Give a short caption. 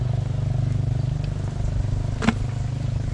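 A small engine running steadily at low speed.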